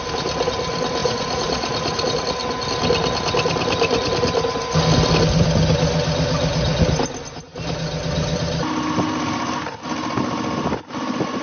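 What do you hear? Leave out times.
Metal lathe running and turning a steel truck axle spindle, the cutting tool shearing off long chips.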